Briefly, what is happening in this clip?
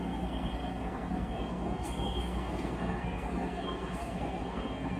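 Fire apparatus engines running steadily at a working structure fire, a continuous low rumble while their pumps supply water to the hose lines.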